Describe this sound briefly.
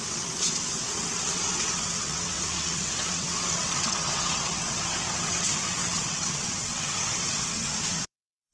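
Steady outdoor background noise: a constant low hum under an even high hiss, with a few faint clicks.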